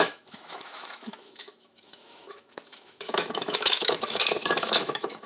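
Wooden kitchen utensils clattering and knocking against each other and the utensil pot as they are handled and set in: one sharp knock at the start, then a busy stretch of clatter from about three seconds in until near the end.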